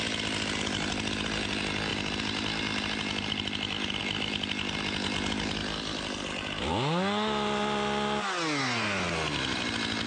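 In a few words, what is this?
chainsaw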